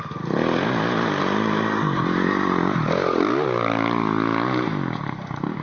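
Dirt bike engine running at high revs close by. About three seconds in, the revs drop sharply, then climb back up.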